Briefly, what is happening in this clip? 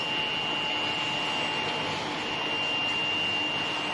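Steel bar induction forging furnace line running.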